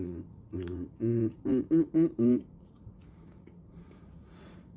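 A man humming a quick string of short notes through a mouthful of pizza, followed by a quieter stretch of faint chewing and mouth noises.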